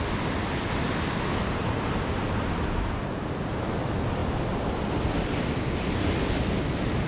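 Sea water surging and washing up over the rocks, with wind on the microphone: a steady rushing noise without separate splashes or knocks.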